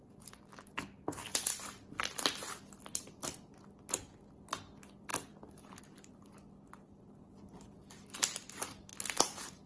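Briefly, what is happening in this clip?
Clear glitter slime with plastic beads mixed through it being squeezed, stretched and pressed by hand: sticky pops, clicks and crackles that come in clusters, several times, over a faint steady low hum.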